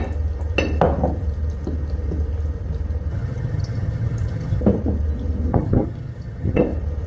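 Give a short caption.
Green onions sizzling in hot oil in a wok-shaped nonstick pan, with a few sharp knocks and scrapes of a spatula against the pan.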